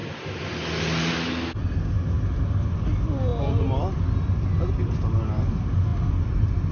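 A motor vehicle passing close on the road, its noise swelling to a peak. The sound then cuts off sharply into a louder, rough low rumble with the faint chatter of a crowd over it.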